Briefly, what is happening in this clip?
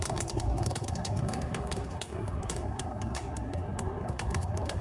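Newly lit kindling and cardboard fire in the firebox of a log boiler, crackling with many sharp pops over a steady low roar as it catches.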